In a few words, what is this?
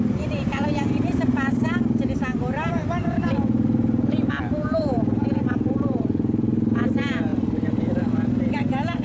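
motorcycle engine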